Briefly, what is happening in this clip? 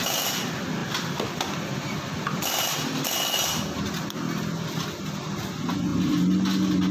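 Yamaha Soul GT scooter engine running with a rough, noisy clatter. The engine's oil is nearly empty after going too long without an oil change.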